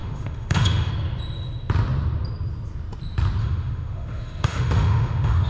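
Volleyballs being struck and bouncing on a hardwood gym floor, four sharp echoing hits about a second or so apart, with short sneaker squeaks and players' voices in a large hall.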